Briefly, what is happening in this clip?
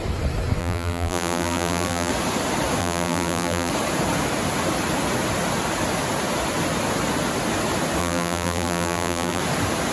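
Mountain stream rushing over rocks, a steady hiss of water.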